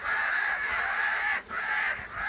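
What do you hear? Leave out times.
House crows calling.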